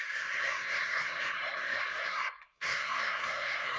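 A young man screaming in a high, wavering voice: two long cries, the first breaking off about two and a half seconds in and the second starting a moment later.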